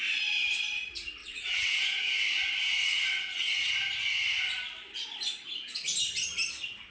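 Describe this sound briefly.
A flock of peach-faced and masked lovebirds chattering.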